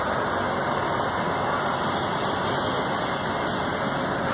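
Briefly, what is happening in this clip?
Steady whooshing of a running fan.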